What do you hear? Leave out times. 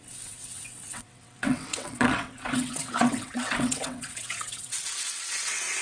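Transmission main shaft and gear being scrubbed with a rag and sloshed in a bucket of mineral spirits, liquid splashing.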